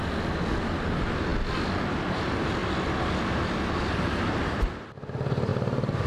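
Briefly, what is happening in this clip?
Steady rumble of an Ilyushin Il-76TD's four Soloviev turbofan engines as the freighter taxis.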